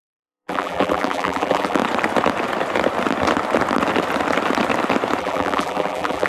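A dense patter of many small ticks over an even hiss, setting in suddenly about half a second in, with one sharper tick in the middle.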